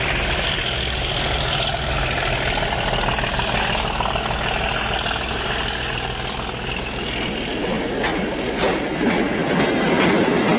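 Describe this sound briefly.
RA class diesel locomotive hauling a goods train past, its engine giving a steady low rumble.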